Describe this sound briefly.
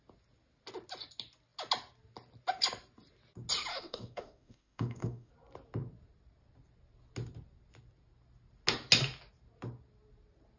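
Small plastic doll being tapped and set down on a granite countertop.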